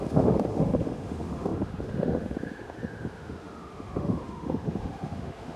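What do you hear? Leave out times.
A siren wailing: its single tone rises quickly.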